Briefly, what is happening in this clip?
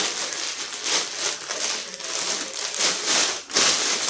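Thin plastic packaging bags crinkling irregularly as clothes are handled and pulled out of a clear plastic bag.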